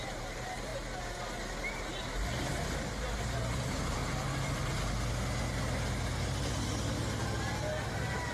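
A motor vehicle engine running close by, a low hum that grows louder about two seconds in and stays up, over the chatter of a roadside crowd.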